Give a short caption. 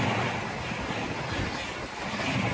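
Express train passing at speed.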